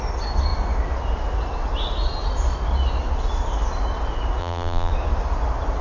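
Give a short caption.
Small birds chirping and calling on and off over steady low background noise.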